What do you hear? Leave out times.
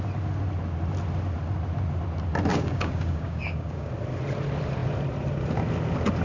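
A motor running steadily, its hum changing pitch a few times.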